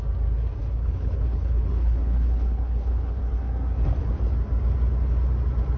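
Steady deep rumble of a semi truck's engine and road noise heard inside the cab while driving. It cuts out briefly near the end.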